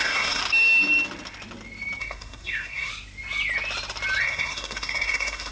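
Birds chirping and twittering throughout, over the steady running noise of a small jeep's motor. About half a second in comes a loud, brief sound as the rope jerks the bolt out of the crate's hasp, and the motor noise falls away, leaving the birdsong.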